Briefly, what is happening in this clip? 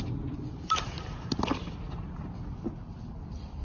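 A softball smacking into a leather fielding glove again and again: about eight sharp pops at irregular intervals.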